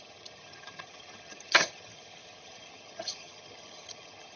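Knife cutting into a lamp cord's soft plastic insulation: a few light ticks, one sharp snap a little under two seconds in, and a smaller click about three seconds in.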